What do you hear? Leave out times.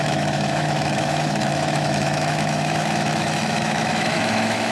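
Supercharged engine of a two-wheel-drive pulling truck running hard under load as it drags a weight sled, first at a steady high pitch.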